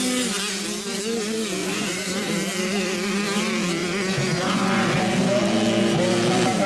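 Several motocross bike engines running together, revving and backing off so that their pitches rise, fall and overlap. From about four and a half seconds in, one engine holds a louder, steadier note.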